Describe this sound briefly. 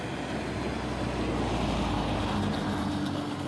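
Feilun FT011 radio-controlled speedboat's brushless electric motor running at a steady pitch.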